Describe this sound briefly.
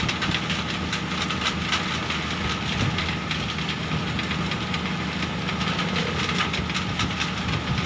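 Steady engine drone and road noise of a vehicle driving along a highway, heard from inside it, with frequent small clicks and rattles throughout.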